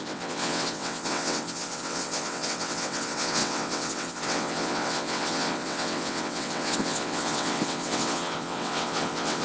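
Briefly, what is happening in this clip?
Hailstorm: hail and rain pelting down steadily, a dense patter of countless small impacts.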